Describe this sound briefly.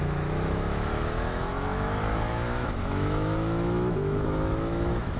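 Ducati Monster 937's V-twin accelerating hard through the gears.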